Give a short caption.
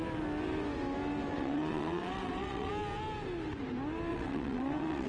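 Onboard sound of a small dirt-track race car's engine at racing speed.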